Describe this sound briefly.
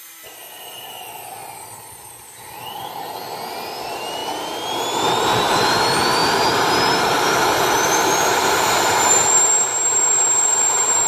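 JetCat model jet turbine starting up and accelerating: a high whine that rises steadily in pitch as the rotor spools up.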